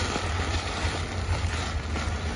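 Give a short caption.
Crackling rustle of leaves and protective covers as they are slipped over the corn heads, over a steady low wind rumble on the microphone.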